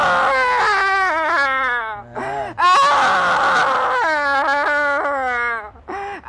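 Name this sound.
woman screaming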